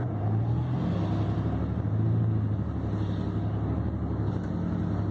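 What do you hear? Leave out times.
Inside a moving city bus: a steady low drone from the bus's engine and drivetrain, shifting in pitch a few times as the bus changes speed, over the hiss of tyres on a wet road.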